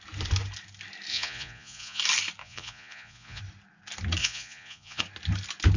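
Black heat-shrink wrap and tape on a 48 V battery pack crinkling and rustling as it is handled and turned, with scattered clicks and a few dull knocks in the second half as the pack is set down.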